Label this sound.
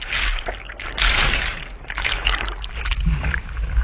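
river rapids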